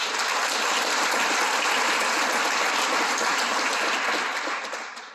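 Theatre audience applauding: the clapping swells within about half a second, holds steady, then dies away near the end.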